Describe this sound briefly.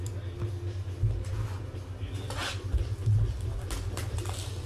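Hands handling a cardboard 2017 Score NFL trading card box as it is picked up and opened: rustling and scraping of cardboard and wrapping, with a few knocks.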